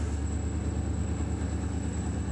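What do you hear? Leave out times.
Diesel-electric freight locomotives running as they pass close beneath.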